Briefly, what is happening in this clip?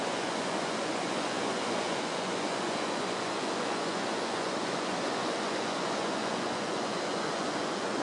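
Shirahige Falls: many strands of water pouring down a rock cliff into the river, a steady, even rush.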